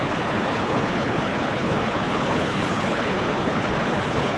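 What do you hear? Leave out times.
A river rushing past in a steady, even flow of water noise.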